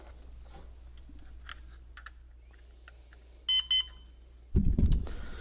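Small plastic clicks as a balance-lead connector is worked into an ISDT handheld battery checker. About three and a half seconds in, the checker gives two short high beeps in quick succession as it powers up from the pack. A louder low rumble of handling noise follows near the end.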